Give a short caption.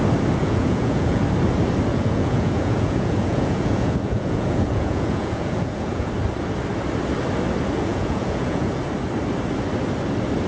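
Surf breaking and washing among shoreline boulders.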